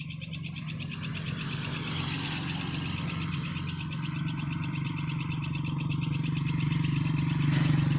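Night chorus of frogs and insects: a steady high insect trill over a low, pulsing frog chorus that grows louder toward the end.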